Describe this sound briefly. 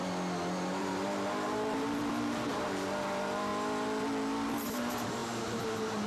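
Race car engine heard from inside the cockpit under racing load, climbing in pitch through the gears and dropping at each shift.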